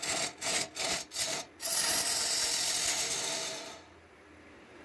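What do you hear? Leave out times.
Turning tool cutting into a spinning Albizia lebbeck bowl blank on a wood lathe, a loud rasping shaving noise broken by several short pauses as the tool comes off the wood.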